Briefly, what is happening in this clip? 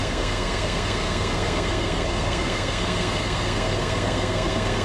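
Tour helicopter in flight, heard from inside the cabin: a loud, steady drone of rotor and turbine with a strong low hum.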